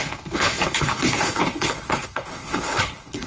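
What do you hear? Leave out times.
Paper flour bag crinkling and rustling while a metal measuring cup digs and scoops flour inside it, with irregular scraping and tapping.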